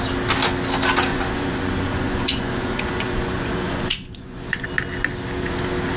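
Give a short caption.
Steady workshop background hum and noise.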